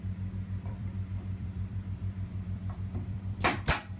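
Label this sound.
angle grinder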